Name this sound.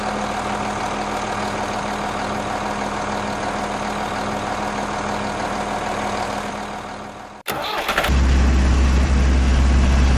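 engine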